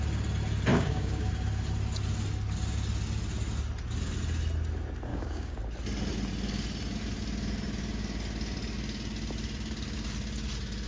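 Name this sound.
vehicle engine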